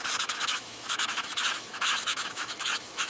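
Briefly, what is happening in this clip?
Felt-tip marker writing on paper: a run of short, scratchy strokes in quick uneven clusters as words are written.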